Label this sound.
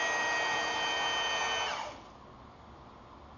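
hydraulic pump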